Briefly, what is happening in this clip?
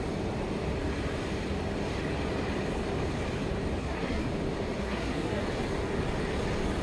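Steady industrial machinery drone: a continuous dense rumble and hiss with a few faint steady tones in it, holding at an even level without breaks or distinct events.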